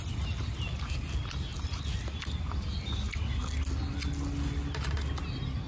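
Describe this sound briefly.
Close-up chewing of crisp raw vegetables: irregular crunchy clicks from the mouth, over a low steady rumble.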